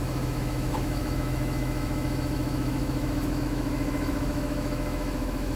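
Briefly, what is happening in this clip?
Scania R450 truck's 13-litre straight-six diesel idling steadily, with two brief knocks.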